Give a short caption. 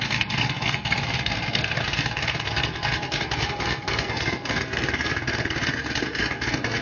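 Cadillac CTS-V's supercharged 6.2-litre V8 running steadily at idle, heard from behind the car at its exhaust tips.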